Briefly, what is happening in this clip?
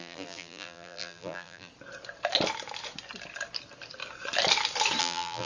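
Close-miked eating and drinking sounds: scattered mouth clicks and chewing, sips from a bottle, and light clinks and taps of food and tableware being handled.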